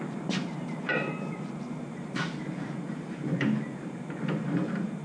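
Steel loader bucket and grapple attachment knocking and clanking as it is shifted by hand on its roll-around dolly. The clanks come as a handful of separate hits; the loudest, about a second in, rings briefly like struck steel.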